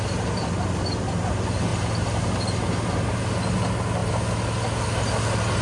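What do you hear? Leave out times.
Komatsu crawler bulldozer's diesel engine running steadily under load as the blade pushes gravel.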